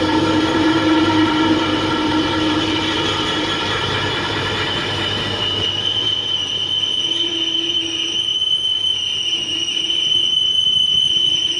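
Metal lathe turning a steel truck wheel rim: the cutting tool squeals against the spinning rim in a steady high-pitched screech, which grows louder about halfway through, over the low hum of the running lathe.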